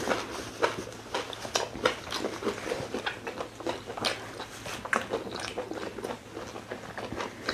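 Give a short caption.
Two people chewing mouthfuls of fufu with slimy ogbono soup, a dense, irregular run of short wet mouth clicks and smacks.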